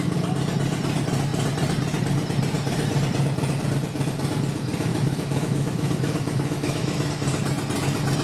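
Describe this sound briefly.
Racing motorcycle's engine running steadily on a stand, being run to clean it out for winter storage.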